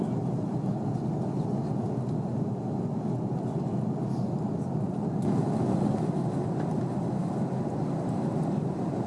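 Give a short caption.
Steady roar inside an Airbus A330's cabin in flight, engine and airflow noise heard at a window seat.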